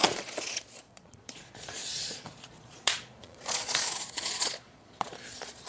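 Packing wrap and cardboard crinkling, tearing and rustling as a shipped steel plate is unwrapped by hand, in several uneven bursts with a few sharp clicks.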